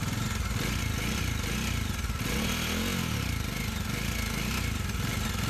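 Bajaj Dominar 400's single-cylinder engine running with a loud mechanical noise, which the owner blames on valve shims needing adjustment at the top of the engine.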